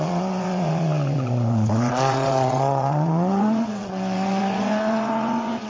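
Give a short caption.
BMW 3 Series rally cars (E36 and E30) driven flat out one after another, engines revving high with the pitch climbing and dropping again and again through the gear changes.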